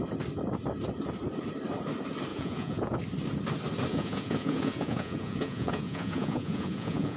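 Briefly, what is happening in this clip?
Passenger express train running, heard from aboard a coach: a steady rumble with the wheels clattering over the rails in many quick, irregular clicks.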